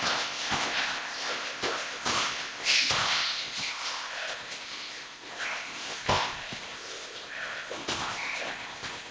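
Irregular thuds and slaps of boxing gloves and shin-guarded kicks landing during kickboxing sparring, the sharpest hits about a fifth of half a second in and about six and a half seconds in.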